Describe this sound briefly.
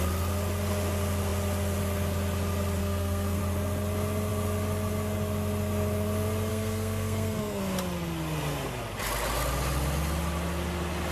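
Caterpillar D5 crawler dozer's diesel engine running steadily as the machine drives.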